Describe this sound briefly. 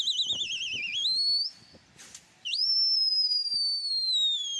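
A person whistling loudly to flying pigeons.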